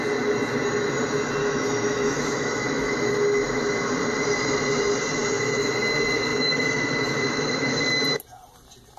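Double-stack intermodal well cars rolling past on a sharp curve, their wheel flanges squealing in steady high-pitched tones over the rumble of the wheels. The sound cuts off abruptly near the end.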